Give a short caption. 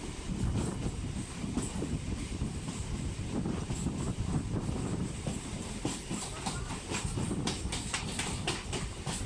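Electric multiple-unit suburban train running, heard from its open doorway.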